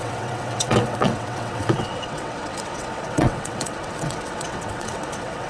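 Chicken-breast patties being laid into hot oil in a frying pan: a few short soft knocks as they go in, over a faint fine crackle of frying oil and a steady low hum.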